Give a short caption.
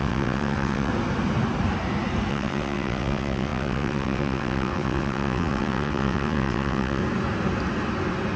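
An electric commuter train standing at the platform gives a steady hum from its running equipment.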